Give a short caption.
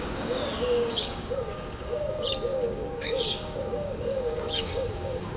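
Small birds chirping with a dove cooing in quick repeated notes.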